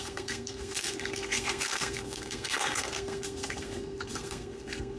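Baseball trading cards being flipped through by hand: short papery flicks and rustles of card stock sliding against card stock, busiest in the first three seconds, over a faint steady hum.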